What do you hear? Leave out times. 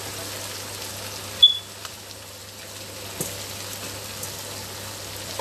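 Onions and sauerkraut frying in oil in a nonstick wok: a steady sizzle as the cabbage is tipped in and stirred. A few sharp clinks and knocks of the spoon and bowl against the pan cut through it.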